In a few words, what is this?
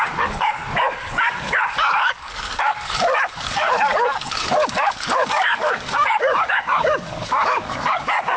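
dog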